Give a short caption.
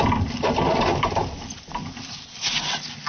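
Clunks, clicks and scraping as a John Deere 7200 planter's gauge wheel is worked by hand back onto its arm and spindle.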